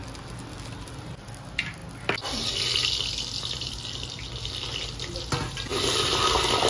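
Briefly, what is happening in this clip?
Tempering sizzling in hot oil in a pan, in two loud hissing bursts.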